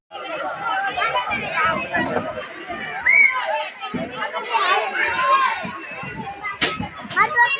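Children's high-pitched voices calling and chattering while they play, with a short drop-out in the sound just after the start and a sharp click about seven seconds in.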